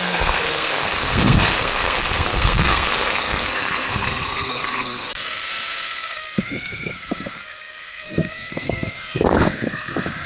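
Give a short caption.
Electric angle grinder with a hook-and-loop sanding disc spinning up with a rising whine.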